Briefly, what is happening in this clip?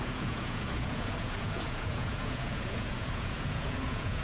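Steady low rumble of outdoor street background noise, with no distinct event standing out.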